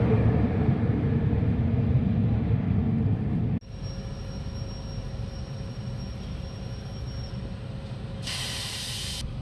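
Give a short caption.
Coaches of the Bangalore Rajdhani Express running past on the adjacent track.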